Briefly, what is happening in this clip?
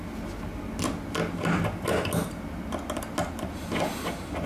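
Small sharp clicks and taps of a precision screwdriver and small metal parts on an iPod touch 4th-generation frame during reassembly, scattered and irregular.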